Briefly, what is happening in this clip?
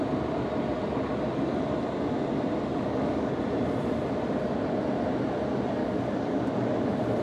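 PDQ LaserWash 4000 car wash air dryers blowing on the car: a loud, steady rush of air, heard from inside the car.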